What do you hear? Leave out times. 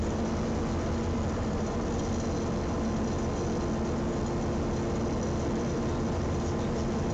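Volvo B7TL double-decker bus under way, heard from inside the passenger saloon: a steady drivetrain drone with a whine from its Voith automatic gearbox and the hoover-like rush of its engine cooling fan.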